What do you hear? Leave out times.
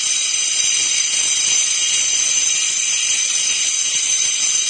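Handheld electric grinder working on a stone boulder.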